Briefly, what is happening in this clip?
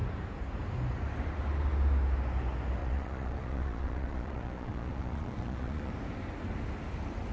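City street traffic: cars running and passing, a steady mix of engine and tyre noise.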